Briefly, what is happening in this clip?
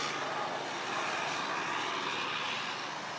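Diesel tour coaches passing close by one after the other, engines running with the rush of the bus going past.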